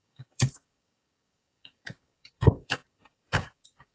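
Computer keyboard keystrokes: about ten faint, irregular clicks as a short command is typed and entered.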